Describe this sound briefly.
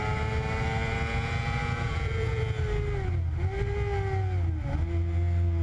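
2009 Kawasaki ZX-6R's 599 cc inline-four engine running at high revs on track, with wind rushing over the onboard microphone.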